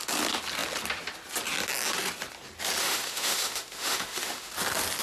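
Plastic wrap and packing paper crinkling and tearing as they are pulled off by hand, in irregular rustling bursts, the loudest right at the start and another about two seconds in.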